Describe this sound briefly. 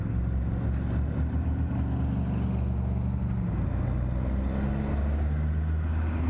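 Road traffic passing close by: car, van and truck engines running and changing pitch, over a steady rush of tyre and road noise.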